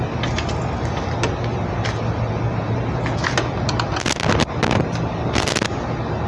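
Sharp metallic clicks and clinks of a spanner working the mounting nut of a Honda Dio scooter's side mirror, coming in quick clusters from about three and a half seconds in, over a steady low hum.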